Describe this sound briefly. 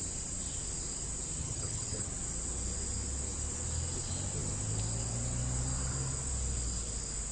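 Forest insects droning steadily at a high pitch.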